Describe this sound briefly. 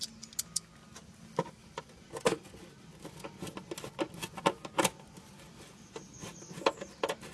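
Screwdriver turning quarter-inch countersunk screws into the tapped steel mounting plate under a café racer seat, making runs of quick small clicks and ticks with short pauses between screws.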